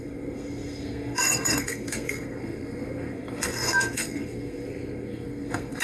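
Metal spoon clinking against a glass of butterfly pea flower tea as the steeped petals are scooped out. There is a quick run of clinks about a second in, another about three and a half seconds in, and a couple more near the end.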